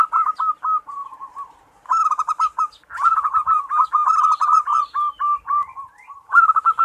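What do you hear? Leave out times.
Zebra dove (perkutut) cooing: long runs of rapid, rolling repeated notes that break off several times with short pauses, over faint high chirps of other birds.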